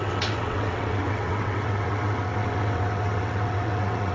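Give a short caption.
Small cooling fan on a delta 3D printer's hot end running with a steady whir over a low hum.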